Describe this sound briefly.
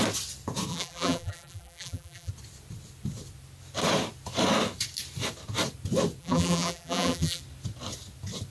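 Wooden stir stick scraping and smearing body filler being mixed up on the face of a pallet-wood disc.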